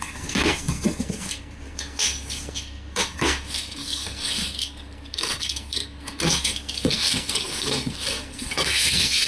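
Cardboard boxes being handled and cut open with a utility knife: scraping and rustling of cardboard and packing tape, with several sharp knocks and a longer scratchy rasp near the end as the blade runs along the box.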